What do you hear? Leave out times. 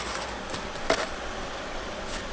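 Handling noises with the electric chainsaw not running.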